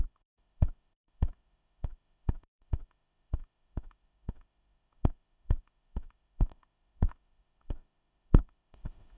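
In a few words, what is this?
knocking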